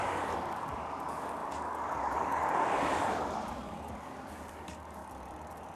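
Road traffic going past: a vehicle's noise swells and fades at the start, and a louder one passes about three seconds in.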